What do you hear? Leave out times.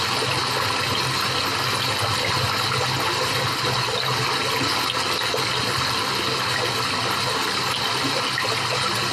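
Water gushing and bubbling steadily, with a scatter of small pops and ticks.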